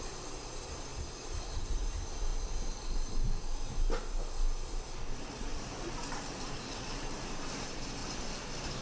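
Water rushing into a new electric water heater tank as it fills from the cold supply, a steady hissing rush, with the tank's pressure relief valve open to let air and pressure out. A single sharp click about four seconds in.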